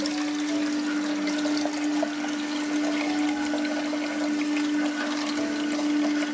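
Juice streaming from the opened spout of a Hurom H320N slow juicer and splashing into its plastic juice jug, over the steady hum of the juicer's motor.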